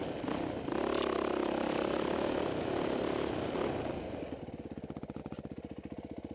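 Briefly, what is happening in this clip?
Dirt bike engine heard from the rider's helmet, revving up and down as it is ridden along a rough trail.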